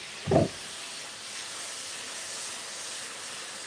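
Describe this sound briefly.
Garlic, onion and soy sauce sizzling in a frying pan, a faint steady hiss.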